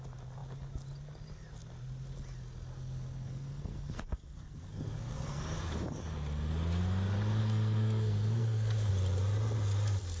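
A Mitsubishi L200 pickup's engine revs up about halfway through and pulls hard under load as the truck drives up a steep loose-dirt mound, then drops off abruptly near the end. Before that, an engine idles steadily.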